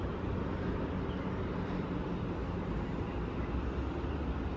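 Steady low outdoor rumble with a faint hum under it.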